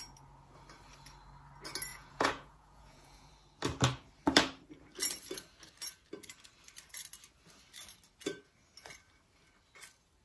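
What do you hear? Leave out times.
Small steel valve-train parts (keepers, spring retainer and shims) clicking and clinking against each other and the cast-iron cylinder head as they are taken off a valve by hand.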